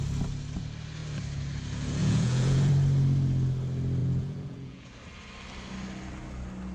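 Jaguar XK150 roadster's straight-six engine accelerating as the car pulls away, rising in pitch and loudest about two and a half seconds in, then dropping away as the car drives off.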